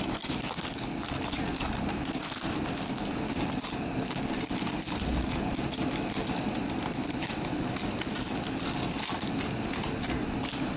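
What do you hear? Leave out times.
Thin foil wrapper crinkling and crackling in irregular bursts as gloved hands fold and press it around a chocolate egg.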